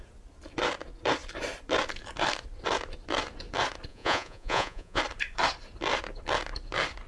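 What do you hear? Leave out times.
Close-miked chewing of a mouthful of flying fish roe (tobiko): rapid crisp pops and crunches as the tiny eggs burst.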